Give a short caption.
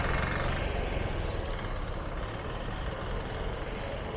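Street traffic.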